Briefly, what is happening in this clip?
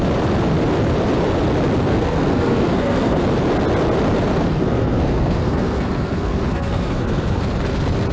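Motorboat under way at speed: a steady engine drone mixed with the rush of wind and water.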